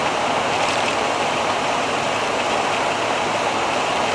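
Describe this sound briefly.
Steady road, tyre and wind noise with a steady low engine hum from a 1985 Fiat Ducato-based Hobby 600 motorhome cruising at about 94 km/h.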